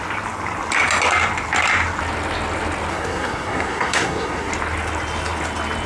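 Metal kitchenware clattering against a cooking pan: two loud clattering bursts a little over half a second in and about a second later, then a single lighter clink about three and a half seconds in, over a steady low background.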